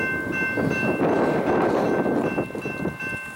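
Railroad grade-crossing bell ringing in a steady repeated stroke, about two to three a second, over gusty wind rumbling on the microphone.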